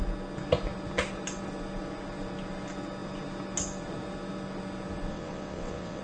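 Steady electrical hum, with a few faint clicks and scrapes of a spatula against a stainless steel mixing bowl as cheesecake filling is folded, about half a second in, again shortly after, and once near the middle.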